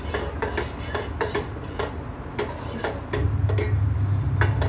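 A metal spoon stirring milk mixed with cornflour and plain flour in a stainless-steel saucepan, clinking against the pan's side and bottom in irregular light ticks, about two or three a second. A low steady hum comes in about three seconds in.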